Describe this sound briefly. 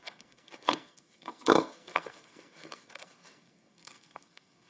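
Clear plastic blister packaging being handled and pulled apart by hand: crinkling and crackling with sharp clicks and snaps.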